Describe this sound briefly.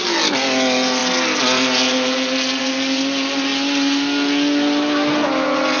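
GT300 race car engines, Hyundai Genesis Coupes with a naturally aspirated 3.8 V6 and Veloster Ns with a 2.0 turbo four, running hard through corners. The engine note holds at high revs and drops in steps as they downshift.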